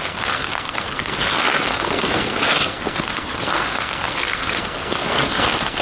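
Footsteps crunching through fresh snow: irregular short crunches with a few longer swishes.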